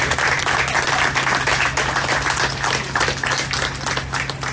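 Audience applauding, many hands clapping, thinning out and getting quieter toward the end.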